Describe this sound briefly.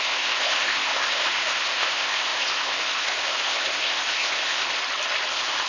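A small stream running, a steady, even rush of flowing water with most of its sound in the higher range.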